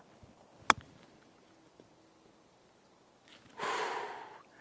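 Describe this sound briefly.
A golf club striking the ball on a short pitch shot.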